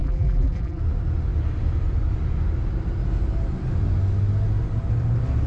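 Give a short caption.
Vehicle driving in city traffic.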